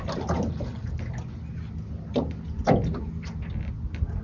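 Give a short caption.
Water slapping against an aluminum fishing boat's hull, with scattered light knocks.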